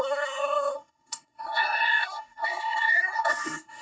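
A young woman's high-pitched, drawn-out whining vocal sounds in place of words: three held notes, the first lower and the next two higher, followed by a short rougher sound near the end.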